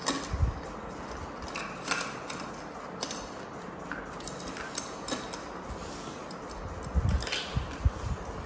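Plastic bottles and containers clicking and knocking as a baby monkey rummages through them in a wicker basket, with a few dull thumps about half a second in and several more near the end.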